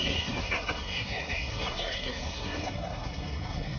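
Busy street ambience: a steady rumble of traffic and the chatter of a crowd, with short vehicle horn toots near the start and again about two seconds in.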